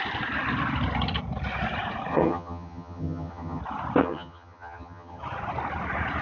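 Car traffic passing on a road, a steady rush that fades in the middle and builds again near the end, with two sharp knocks, about two and four seconds in.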